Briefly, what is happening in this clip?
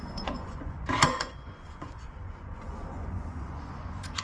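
Metal parts of a 30 series torque converter clinking and knocking as the driver clutch is handled, slid onto the engine shaft and its bolt fitted by hand: irregular light clicks and knocks.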